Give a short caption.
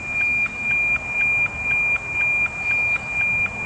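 NOAA 19 weather satellite's APT image signal, picked up by an RTL-SDR and played as FM audio.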